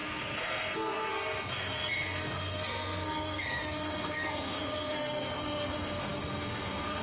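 CSX diesel freight locomotives passing close: a low engine rumble and wheels clattering over the rails, with the horn sounding in steady tones.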